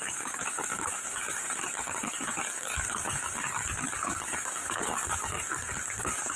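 Light rain pattering: many small irregular ticks and crackles over a steady high hiss.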